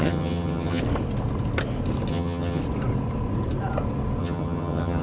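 Steady low rumble of a running car heard from inside the cabin, with a few small sharp clicks scattered through it.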